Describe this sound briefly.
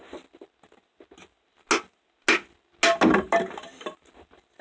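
Batoning.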